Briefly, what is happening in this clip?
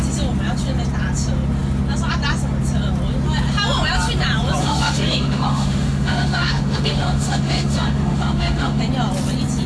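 A woman talking into a microphone on a tour coach, over the coach engine's steady low drone.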